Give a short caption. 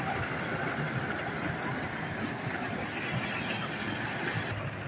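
Diesel-engine-driven corn sheller running steadily under load as corn is fed through it, giving a continuous dense mechanical noise while shelled cobs pour out of the chute.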